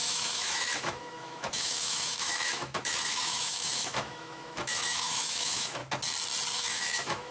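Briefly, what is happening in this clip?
Panasonic KX-P1180 9-pin dot matrix printer running its self-test demo, printing line after line.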